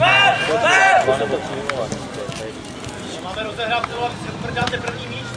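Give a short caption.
Footballers shouting short calls to each other across an open pitch during play.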